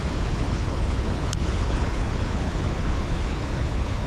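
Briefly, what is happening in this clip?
Wind buffeting the microphone over the wash of the sea on a rocky shore, as a steady rumbling rush.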